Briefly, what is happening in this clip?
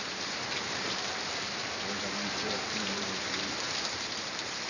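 Rain pouring steadily.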